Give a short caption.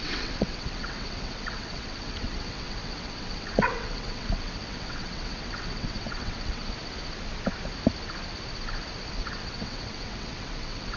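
Night-time insects trilling on one steady high note.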